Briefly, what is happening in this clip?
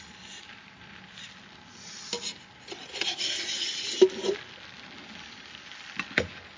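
Scattered small clicks and knocks as the Jetboil stove's cooking cup and its small plastic and metal parts are handled and taken apart.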